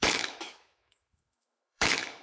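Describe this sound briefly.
Tisas 1911A1 Service .45 ACP pistol firing at steel plate targets.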